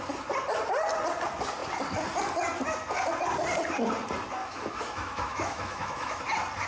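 A litter of American bully puppies whining and yipping as they jostle over a shared bowl of raw ground beef: many short, squeaky cries, the loudest a rising yelp about half a second in.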